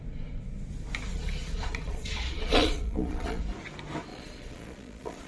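Footsteps and light knocks on wooden stairs over the low rumble of a handheld phone being carried. About three and a half seconds in it goes quieter, leaving only a few faint clicks.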